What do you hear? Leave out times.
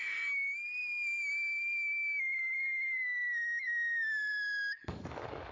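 Polish firecracker with a whistle and a bang: its fuse hisses faintly.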